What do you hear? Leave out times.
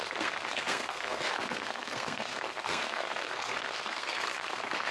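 Rain falling steadily: a continuous hiss strewn with many small, irregular taps of drops.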